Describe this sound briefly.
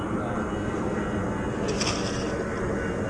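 Steady low background rumble.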